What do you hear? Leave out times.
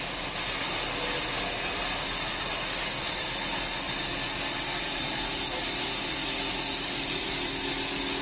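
A large electric band saw running steadily, a high whine over hiss, while ripping a log of timber into planks.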